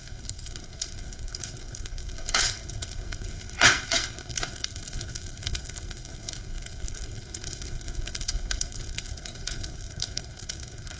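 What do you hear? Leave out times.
A burning wicker man crackling, with scattered small pops and a few louder sharp cracks.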